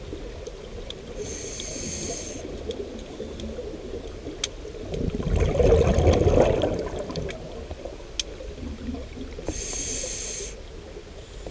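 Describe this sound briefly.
Scuba diver breathing through a regulator underwater, slow and even.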